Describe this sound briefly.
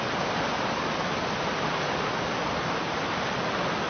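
Floodwater rushing, a steady wash of noise.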